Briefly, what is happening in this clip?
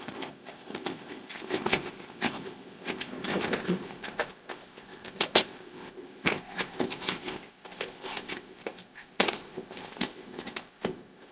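Irregular clicks, taps and rustles of hands working wires and a hand tool inside a metal electrical cabinet while the ground wire is connected.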